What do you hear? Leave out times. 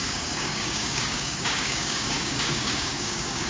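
Steady mechanical running noise from an automatic pallet stretch wrapping machine.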